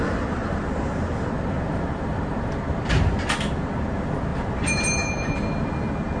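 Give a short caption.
Kintetsu 8000 series electric train running at speed, a steady rumble of wheels and running gear heard from inside the car behind the cab, with scattered sharp knocks over the rails.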